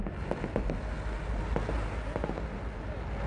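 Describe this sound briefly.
Fireworks going off: rapid pops and crackles.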